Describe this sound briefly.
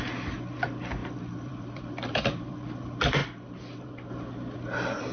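Typing on a computer keyboard.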